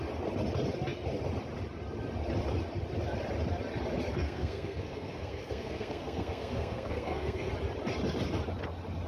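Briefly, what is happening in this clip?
Passenger train coach running on the rails, heard through an open doorway.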